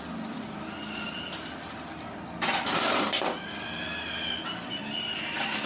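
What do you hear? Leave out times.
Steel spoons and forks clinking and clattering against each other and the stainless-steel sink as they are washed and scrubbed. The sound comes in irregular clusters with quieter gaps between.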